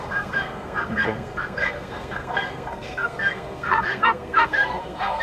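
Many caged poultry, turkeys among them, calling over one another in a steady stream of short repeated calls, with a denser cluster of calls about three and a half seconds in.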